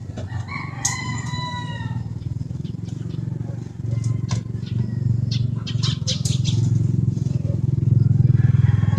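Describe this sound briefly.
Rooster crowing.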